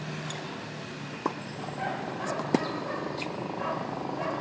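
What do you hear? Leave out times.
Tennis balls struck by rackets.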